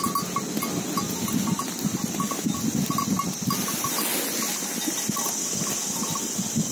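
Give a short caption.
Small livestock bells on a grazing flock clink irregularly now and then.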